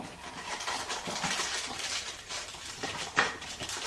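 Foil blind-bag wrapping of a Funko Mystery Mini crinkling and rustling as it is torn open and handled, with a louder sharp crackle a little over three seconds in.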